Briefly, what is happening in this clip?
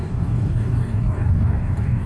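Steady cabin noise of a car cruising at highway speed on a wet road: a low, even rumble of tyres and engine, with a few faint ticks scattered through it.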